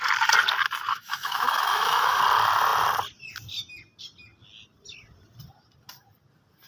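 A small electric motor and gears of a home-made toy tractor running with a rough, grinding whirr for about three seconds, then cutting off suddenly. Scattered light clicks and taps follow.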